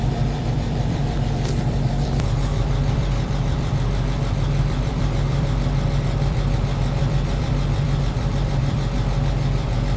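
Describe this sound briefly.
Steady low mechanical hum inside an enclosed Ferris wheel gondola, unchanging throughout.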